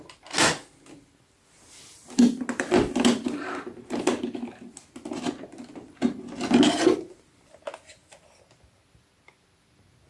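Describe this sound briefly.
Hard plastic clicks and rattles of Roomba robot-vacuum parts being handled.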